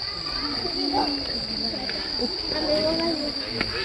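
A steady, unbroken high-pitched trill of night insects, with a crowd's voices murmuring underneath.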